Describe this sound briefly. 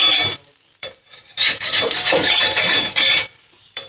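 Spatula scraping and rubbing against a flat griddle (tawa) under a large flatbread, in three stretches of rasping strokes with short silent gaps between them.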